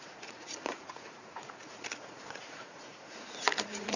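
Playing cards being snapped and tossed down onto piles on a carpeted floor during a card game: scattered sharp card slaps, then a quick cluster near the end with the loudest snap just before it ends.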